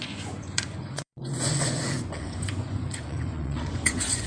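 Fork clicking and scraping against a stainless steel bowl while eating noodles, a few sharp clinks near the end over a low steady hum. The sound drops out completely for a moment about a second in.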